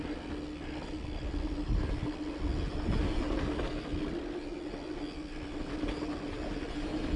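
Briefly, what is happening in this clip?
Mountain bike being ridden along a dirt trail: continuous rumble and rattle of the tyres and bike over the ground, with a steady hum under it and a few sharper knocks.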